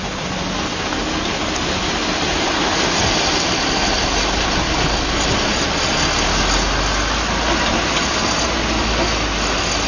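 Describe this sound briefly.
Caterpillar 320D hydraulic excavator working gravel: its diesel engine runs steadily and swells under load.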